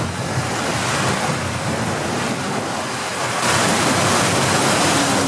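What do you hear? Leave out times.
Rushing, churning water of the paddle steamer Waverley's foaming wash alongside the hull, with wind buffeting the microphone.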